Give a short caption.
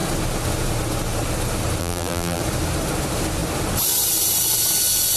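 A steady machine drone with a low hum runs throughout.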